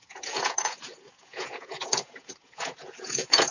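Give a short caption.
Plastic bag crinkling as a hand rummages through the broken shards of a crushed ceramic coffee cup inside it.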